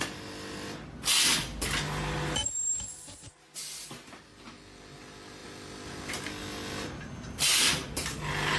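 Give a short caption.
Carbon-granule filling and ultrasonic welding machine for masks running through its cycle.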